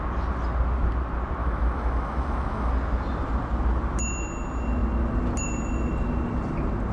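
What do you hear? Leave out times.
Bicycle being ridden on a paved path: steady tyre and wind rumble on a handlebar-mounted camera.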